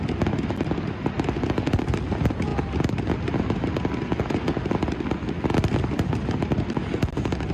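Aerial fireworks in a dense barrage, many shells bursting in quick succession as an unbroken string of bangs with no pause.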